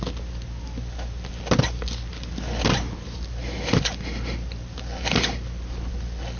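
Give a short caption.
Scissors snipping open a small plastic powder sachet from a Popin Cookin kit.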